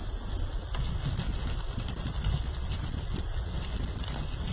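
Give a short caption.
Steady background hum and hiss, with a few faint clicks and soft rustles from hands handling burlap and mesh craft pieces.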